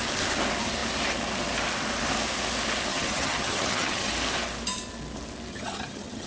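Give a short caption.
Sliced pork, fish cake strips and shiitake mushrooms sizzling steadily as they are stir-fried in a stainless steel pan.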